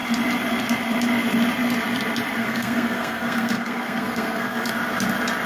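H0 scale model diesel switcher shoving a cut of freight cars along the track: a steady low hum, with irregular light clicks as the wheels pass over rail joints and turnouts.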